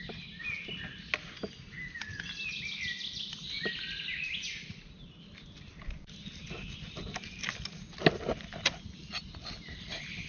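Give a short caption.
Woodland birds singing and chirping.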